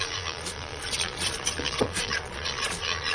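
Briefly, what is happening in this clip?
Milk pouring in a thin stream into a roux in a stainless steel pan while a wire whisk stirs it.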